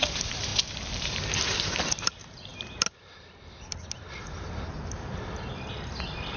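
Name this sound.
bicycle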